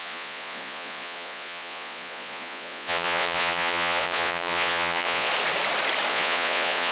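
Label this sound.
stream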